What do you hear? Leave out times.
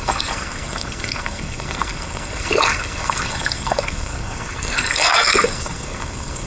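Small sea waves washing onto a sandy beach.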